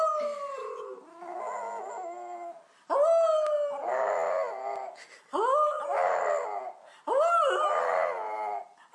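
French bulldog howling with its head thrown back: four long howls in a row, each jumping up in pitch and then sliding down into a wavering, broken tail, with short breaths between them.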